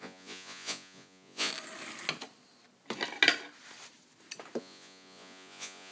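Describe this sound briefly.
Singer 66 sewing machine stitching through several thick layers of denim, a rapid even clatter of needle strokes with its electric motor running.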